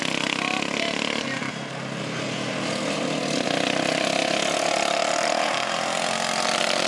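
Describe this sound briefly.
Engines of racing lawn mowers running hard around a dirt oval, the engine note rising and falling as they lap.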